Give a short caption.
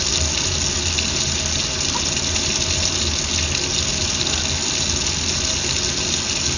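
Tap water running steadily into a sink.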